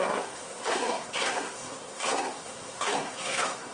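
Steel spatula stirring a thick paneer curry in a pan, scraping across the pan in about six strokes.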